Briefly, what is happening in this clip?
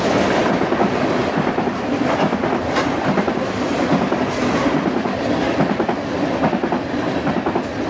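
Freight train of covered hopper cars passing at close range: a steady rumble of steel wheels on rail, broken by repeated clicks as the wheels cross rail joints.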